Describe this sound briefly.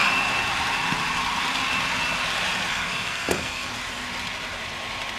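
A model train passing close and running away: the BB 67349 locomotive's sound decoder plays a diesel engine note over the running noise of the coaches on the track.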